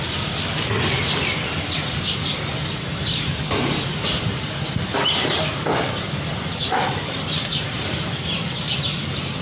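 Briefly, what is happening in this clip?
Outdoor ambience: a steady low hiss with scattered sharp clicks and taps, and a few faint bird chirps.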